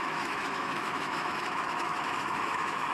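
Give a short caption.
Supari (areca nut) husk-peeling machine running steadily: a constant, even churning noise as the nuts tumble in its slotted metal drum and the husk is stripped off.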